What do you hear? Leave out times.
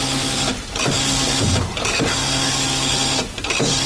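Rotary-dial telephone being dialled: a long string of digits, roughly eight, each a short whirr of the dial spinning back, with a click between digits.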